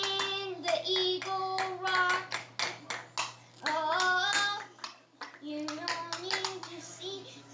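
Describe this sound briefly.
A young girl singing in drawn-out held notes, with frequent light clicks of plastic toy pieces being handled on a wooden table and a steady low hum underneath.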